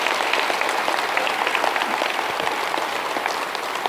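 Audience applauding, the separate hand claps distinct, easing slightly toward the end.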